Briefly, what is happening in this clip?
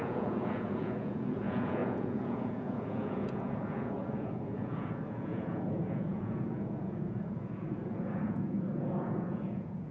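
Twin-engine fighter jet flying overhead: a loud, steady jet roar that starts abruptly.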